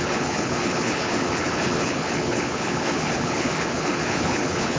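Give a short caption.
2005 Komori Lithrone sheet-fed offset printing press running: a loud, steady mechanical clatter with a fast, even rhythm.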